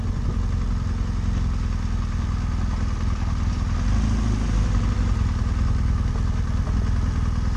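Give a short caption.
BMW GS adventure motorcycle engine running steadily at low revs as the bike rolls slowly along a rough lane.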